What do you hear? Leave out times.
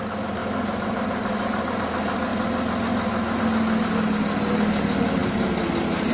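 Vintage double-decker bus engine running as the bus pulls away and drives past close by.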